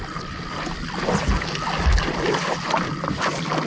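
Small waves lapping against the hull of a drifting boat, with irregular small splashes and knocks.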